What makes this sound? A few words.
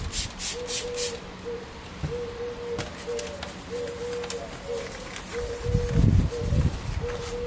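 scrub brush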